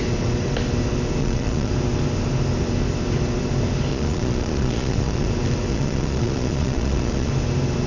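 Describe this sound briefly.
Steady hum of industrial machinery with a few faint clicks.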